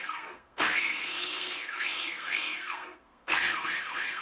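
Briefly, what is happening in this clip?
Food processor motor blending a thick pesto of nuts, basil and spinach in pulses.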